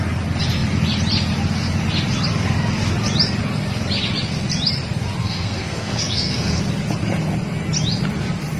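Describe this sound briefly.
Small birds chirping in the background: short, high, quick chirps repeating irregularly, over a steady low background hum.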